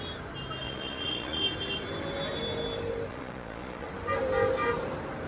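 City road traffic with a steady low rumble and vehicle horns. A thin high tone sounds for the first few seconds, and a short lower honk comes about four and a half seconds in.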